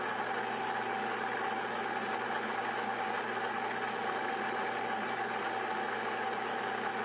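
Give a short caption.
A few sharp knocks as hands work at the lathe's collet chuck.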